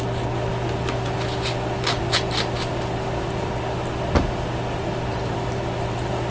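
Steady hum and hiss of the room, with a run of light clicks and crinkles from hands handling food and plastic packaging, then one sharper knock about four seconds in.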